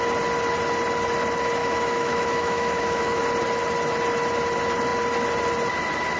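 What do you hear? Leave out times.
Steady engine noise with a constant high whine.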